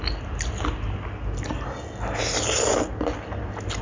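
Close-miked mouth sounds of eating tam sua (spicy papaya salad with rice noodles): soft chewing and small mouth clicks, with a breathy hiss of sucked-in air lasting under a second about halfway through.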